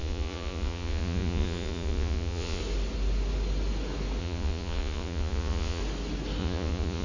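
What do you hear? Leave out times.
Steady low rumble and machine hum from an EVERLIFT CQD15K electric reach truck working its mast and forks.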